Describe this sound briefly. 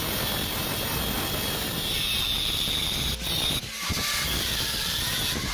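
Angle grinder with a thin cut-off disc cutting into a steel bar, running steadily under load with a few brief dips where the cut eases off.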